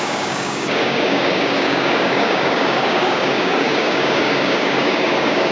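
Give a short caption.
Steady cockpit drone of a light aircraft in flight: the six-cylinder Jabiru 3300 engine and propeller under a heavy, even rush of airflow.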